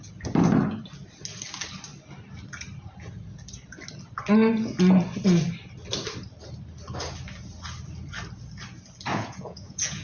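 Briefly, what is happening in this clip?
Two people chewing mouthfuls of sticky Twix caramel-and-chocolate bars fast, with many small wet mouth clicks and smacks.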